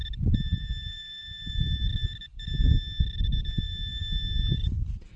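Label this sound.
metal detector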